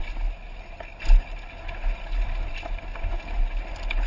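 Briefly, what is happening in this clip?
Downhill mountain bike ridden fast over a dirt and rock trail, heard from a helmet-mounted camera: a continuous low rumble of wind on the microphone and tyres on the ground, with rattles and knocks from the bike over bumps.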